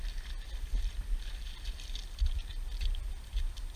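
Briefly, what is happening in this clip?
Footsteps crunching through dry grass and twigs, heard as scattered faint crackles and ticks, over a steady low rumble on the microphone.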